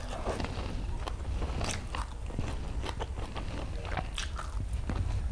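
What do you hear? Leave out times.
A person chewing and biting food close to the microphone.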